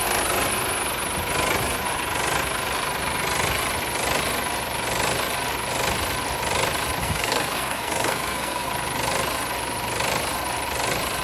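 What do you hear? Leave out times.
Mercedes Actros 1840 tractor unit's 400 bhp Euro 6 diesel engine idling steadily.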